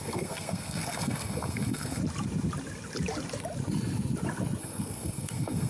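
Water slapping and lapping against the hull of a small fishing boat, with wind buffeting the microphone in uneven gusts. No motor tone stands out.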